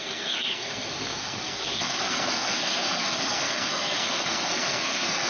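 Forest stream trickling and splashing over rocks in a small cascade, a steady rush that grows louder about two seconds in and then holds.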